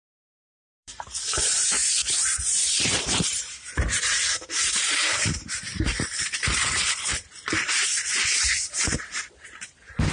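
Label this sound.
wipe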